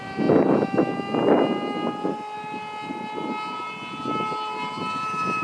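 Turnigy 2836 brushless helicopter motor and propeller on an RC Skyfun plane at speed, a steady high-pitched whine of several tones that sounds like a jet, sinking slightly in pitch near the end. Rough bursts of wind on the microphone about a half and one and a half seconds in.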